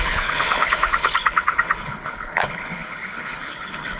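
A frog calls in a rapid train of short pulses, about ten a second, fading out after about two seconds and starting again near the end. A single sharp click sounds about two and a half seconds in.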